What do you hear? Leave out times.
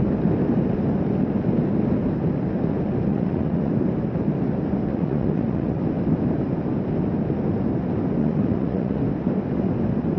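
Steady rush of wind on the microphone of a Kawasaki Vulcan S 650 cruising at highway speed, with the bike's parallel-twin engine running evenly underneath. It is a constant low drone with no changes in speed or throttle.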